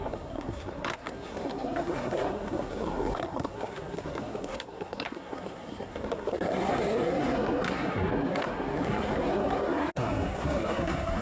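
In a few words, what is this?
skateboard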